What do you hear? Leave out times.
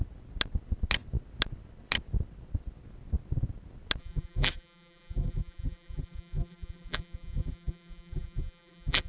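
Computer mouse button clicking.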